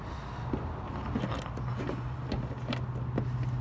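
A metal key clicking and rattling in the lock of a van's fuel filler door as it is wiggled to get it out. The new, freshly cut key sticks in the lock. A low steady hum runs underneath from about halfway.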